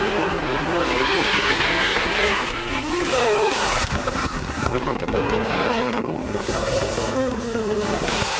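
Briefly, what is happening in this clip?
A mini hexacopter's six Tiger MN1806 2300kv brushless motors spinning GemFan 5x3 two-blade propellers, a loud steady whine whose pitch rises and falls again and again as the throttle changes. It is heard through the onboard GoPro, with wind rushing over its microphone.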